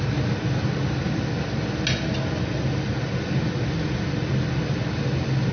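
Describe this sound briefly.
Steady low mechanical hum, like a fan or small motor running.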